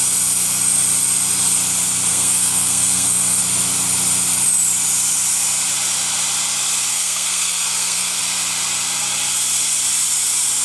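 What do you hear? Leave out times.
LNER A4 steam locomotive hissing steam heavily while standing, with a steady low hum underneath.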